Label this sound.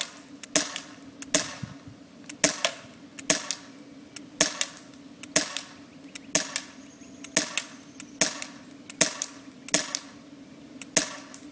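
BB pistol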